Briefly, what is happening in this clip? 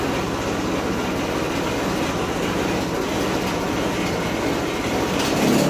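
212cc Predator single-cylinder four-stroke engine on a homemade buggy, running and revved up and down repeatedly while its clutch pulls against the drive. The buggy strains without moving off, which the owner puts down to gearing too high for the engine.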